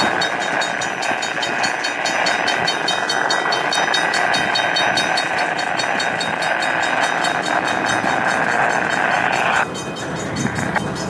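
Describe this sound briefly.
Double-stack container train's well cars rolling slowly past, steel wheels rumbling on the rails.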